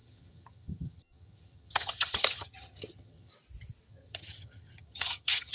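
Paper blind bags crinkling as they are handled, in two short bursts about two seconds in and near the end, with a couple of soft low thuds between.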